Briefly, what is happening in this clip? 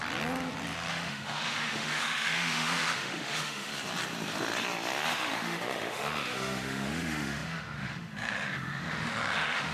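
Racing quad bike engines revving hard on a dirt track, their pitch rising and falling with throttle and gear changes.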